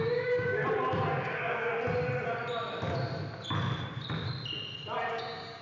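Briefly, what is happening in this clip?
Basketball bouncing and players' feet striking the floor during a game in a large gym, with many sharp impacts, and players' voices calling out across the court.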